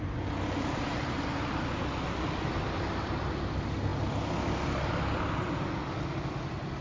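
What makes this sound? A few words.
tow tractor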